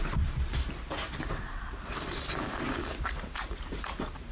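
Close-miked eating: a skewer of shrimp in spicy red sauce is bitten and slurped, with small crunches, wet sucking noises and a few clicks.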